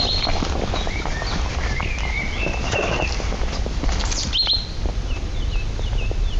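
Wild birds calling: a few short chirps and whistles, then a run of short falling notes repeated several times in the second half. Faint footsteps on a dry, leaf-strewn dirt path sound underneath.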